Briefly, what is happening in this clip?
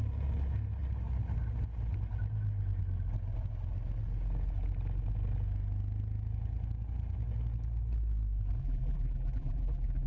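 Go-kart engine running at speed, with a loud steady low rumble and a pitch that rises and falls as the kart accelerates and slows through the corners.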